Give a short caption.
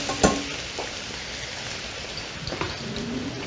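Oil sizzling steadily in frying pans of zucchini slices and of mushrooms with peppers, with a few light clicks of a wire whisk against a steel saucepan as flour is stirred into melted vegetable ghee for a béchamel roux.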